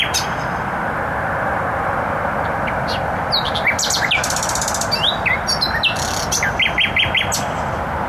Bródno-Podgrodzie, Warszawa, Polska - Trasa Toruńska Nightingale
Recording nightingale singing in bushes close to noisy motorway. Recorder: Olympus LS-11
Warszawa, Poland